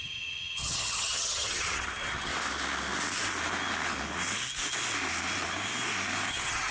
Sound effects > Objects / House appliances
Milk frother run. Several ons and offs. Then froths milk.
milk, latte, frother, appliance, froth, whir, coffee